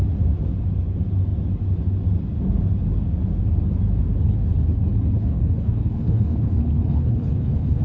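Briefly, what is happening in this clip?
Interior of a moving city bus: the steady low rumble of the engine and the ride.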